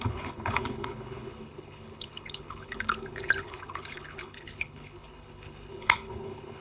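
Liquid sloshing and dripping as a heavy padlock is lifted out of a vinegar bath in a plastic tub, with small splashes and drips falling back into the liquid and a single sharp click about six seconds in.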